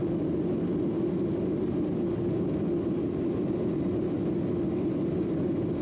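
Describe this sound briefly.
Steady cabin noise inside a Boeing 737-800 climbing out after takeoff: the deep, even drone of its CFM56-7B jet engines and the airflow, heard through the cabin.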